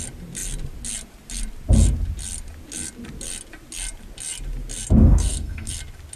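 Ratchet wrench swung back and forth to run in a front brake caliper sliding bolt, its pawl clicking about twice a second. Two dull thumps come about two and five seconds in.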